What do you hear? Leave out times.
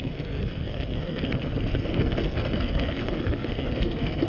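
Mountain bike tyres rumbling over a rough dirt and gravel trail at speed, with the bike rattling over the bumps.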